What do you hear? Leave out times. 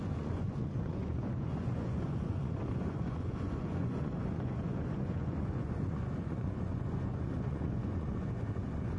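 Steady, loud rumble of a vehicle travelling at speed, heard from on board: engine and road noise, with wind on the microphone.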